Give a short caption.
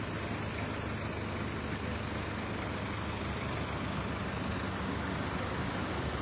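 Street traffic with a vehicle engine running steadily at a low pitch.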